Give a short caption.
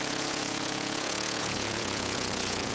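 Motorcycle engine running under way with wind noise over the microphone, its pitch rising and falling with throttle and gear changes.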